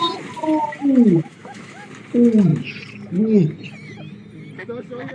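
A voice making a few drawn-out exclamations, some rising and falling in pitch, with a faint hiss between them.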